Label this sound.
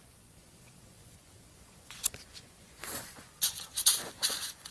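ice cubes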